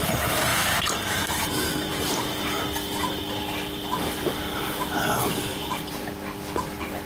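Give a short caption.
Near-quiet room with faint handling rustle and a few soft clicks.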